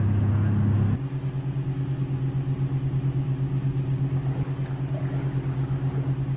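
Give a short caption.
Outboard motor of an inflatable rescue boat running.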